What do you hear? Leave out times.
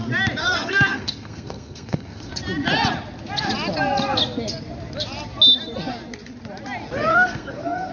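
Basketball players and spectators calling out and shouting during play, with a basketball bouncing on the court.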